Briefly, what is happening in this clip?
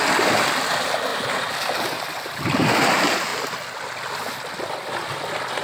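Dense school of tilapia splashing and churning at the pond surface as they snatch floating feed pellets, a continuous wet slapping.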